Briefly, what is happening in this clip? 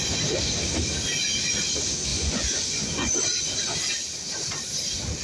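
Train running through a railway tunnel: a steady hiss and rumble of wheels on rail, with a high metallic whine of the wheels and scattered knocks from the track.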